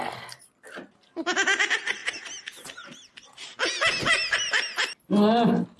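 A woman laughing in quick, repeated giggles, in two runs: about a second in and again about three and a half seconds in, followed by a short voiced sound near the end.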